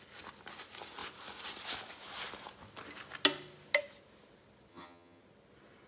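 Rustling of rubber gloves and hands handling things at a countertop, then two sharp knocks of containers set down on the counter about half a second apart, the second ringing briefly.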